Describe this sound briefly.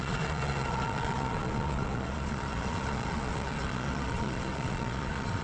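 Heavy diesel truck engine idling steadily: a low hum with a few steady higher tones over it, and a few brief knocks.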